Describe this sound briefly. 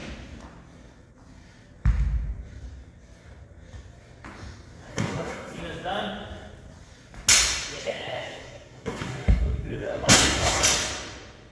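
Kettlebells, a barbell and bodies hitting a rubber gym floor during burpee deadlifts: a run of thuds at uneven intervals.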